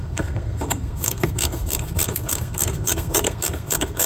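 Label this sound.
ratchet wrench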